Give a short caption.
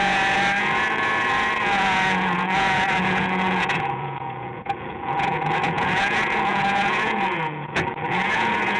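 Citroën AX rally car's engine heard from inside the cabin, revving hard, its pitch climbing and dropping again and again with gear changes.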